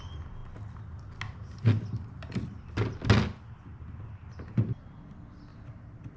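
Handling noise from wiring a plastic electrical junction box: a run of irregular knocks and clicks as wires and crimp connectors are pushed into the box and its lid with a power socket is fitted, the loudest knocks about two seconds and just over three seconds in.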